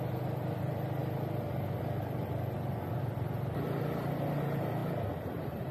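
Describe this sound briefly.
Motorcycle engine running steadily on the road.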